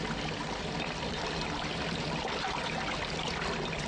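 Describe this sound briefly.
Water dripping and trickling into metal pails, cans and other catch vessels set out under a leaking roof.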